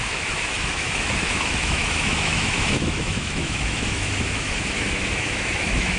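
Wind buffeting the microphone in gusts over the steady rush of a shallow stream running over rocks.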